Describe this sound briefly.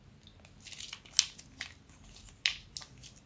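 Plastic piping bag crinkling and crackling as it is squeezed empty and scrunched up by hand: an irregular scatter of sharp crackles.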